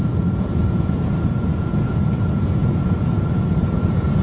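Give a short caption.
Steady cabin noise inside a Boeing 777-200 descending to land: a low, even rumble of the engines and airflow, with a thin steady whine above it.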